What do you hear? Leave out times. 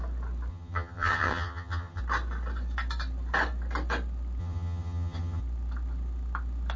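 Handling noises at a kitchen table.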